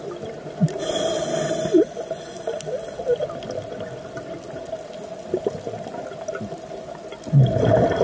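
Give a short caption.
A scuba diver breathing through a regulator underwater.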